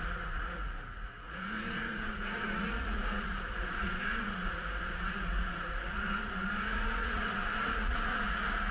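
Snowmobile engine running under throttle, its pitch rising and falling again and again as the throttle is worked, with a brief drop about one and a half seconds in. Two short low thumps come near the end.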